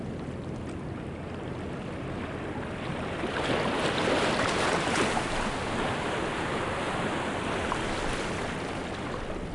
Ziyaaraiy Magu Road, Maafushi, Мальдивы - Ocean
A wonderful Sunny day on an island in the middle of the Indian ocean. Sound recorded on a portable Zoom h4n recorder
Maafushi, Maldives, 17 March 2013